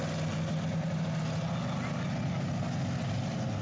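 Stock car engines racing past in a pack, a loud steady drone of several engine notes overlapping.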